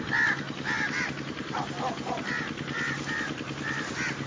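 An animal gives a run of short, high calls, about two or three a second, over a steady low hum.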